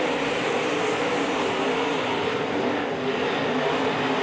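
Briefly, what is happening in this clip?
A pack of dirt-track modified race cars' V8 engines running together around the oval, a loud, steady drone of many engines.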